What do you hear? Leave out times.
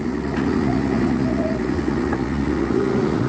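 Diesel engines of heavy earthmoving machinery running steadily under load, with scattered knocks and clanks.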